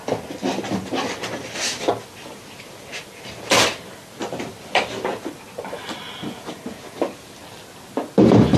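Wooden drawers being handled and slid into an oak cabinet: scattered knocks and scrapes of wood on wood, with one sharp knock about three and a half seconds in and a cluster of louder knocks near the end.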